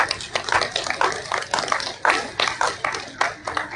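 A small audience clapping: scattered applause dying away near the end.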